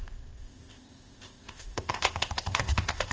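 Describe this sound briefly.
Fast, continuous typing on the 3D-printed AHEK95 Void Keyboard, with 3D-printed Void switches and keycaps.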